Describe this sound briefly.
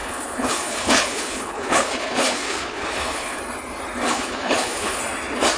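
Long freight train of open-top gondola wagons rolling past, wheels knocking over the rail joints in an uneven run of clacks.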